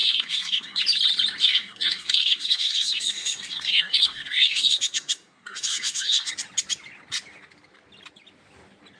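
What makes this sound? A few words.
budgerigar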